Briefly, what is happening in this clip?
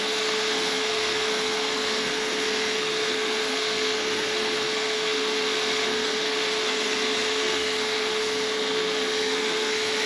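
Electric paint sprayer running steadily: the hose-fed air unit drones with a constant hum, and air and paint hiss from the gun as the tractor is sprayed.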